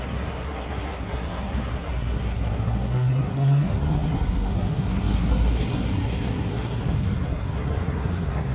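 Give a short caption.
Heavy diesel truck engine idling steadily, a low, even hum.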